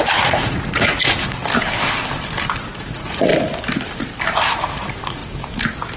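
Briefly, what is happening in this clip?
Irregular scraping, rustling and knocks as a pet monkey drags Thai eggplants across the floor.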